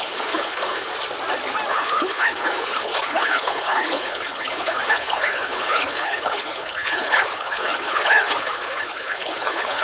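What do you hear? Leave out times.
A large flock of waterbirds calling all at once, a dense, unbroken chatter of many overlapping calls.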